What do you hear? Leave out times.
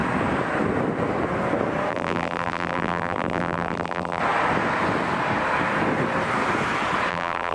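Steady outdoor background noise of distant road traffic, with some wind on the microphone.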